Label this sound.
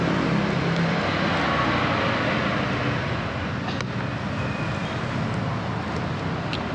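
packing tape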